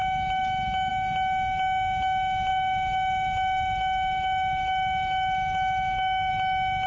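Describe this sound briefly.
Railway level-crossing warning alarm sounding one steady, unbroken high tone, loud, signalling that a train is approaching and the crossing is closed. Underneath it is the low rumble of motorcycles and cars idling in the traffic queue.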